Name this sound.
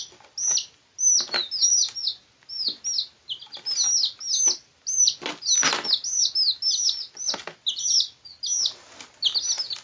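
chick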